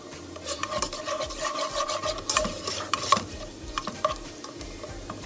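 A plastic spatula scraping and stirring across a nonstick frying pan while chopped garlic sizzles in oil. The strokes come in a run from about a second in to a little past four seconds.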